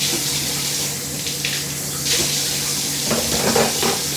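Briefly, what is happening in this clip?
Kitchen tap running steadily into a sink, with a few light knocks as a container is rinsed under it.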